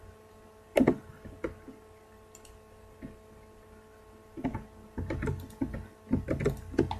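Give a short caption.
Computer keyboard keystrokes and mouse clicks: a few scattered single clicks.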